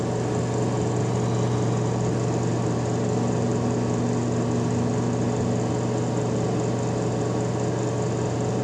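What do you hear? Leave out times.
Microwave oven running at full power: a steady hum that holds unchanged throughout.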